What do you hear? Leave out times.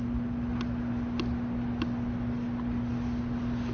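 A steady low electrical-sounding hum.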